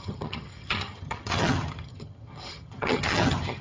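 Wooden door being closed: a few light knocks, then two heavy thuds, about a second and a half apart.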